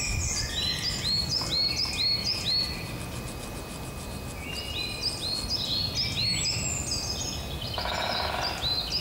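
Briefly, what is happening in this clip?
Woodland songbirds singing.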